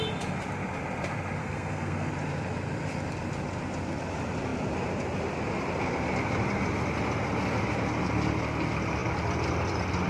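Heavy multi-axle dump truck loaded with soil driving slowly past, its diesel engine running steadily. A vehicle horn sounds briefly in the first moment, and a high whine grows stronger in the second half.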